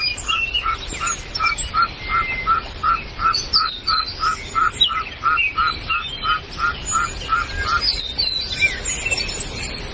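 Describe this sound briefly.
Forest birds chirping and calling together, many short overlapping chirps and trills.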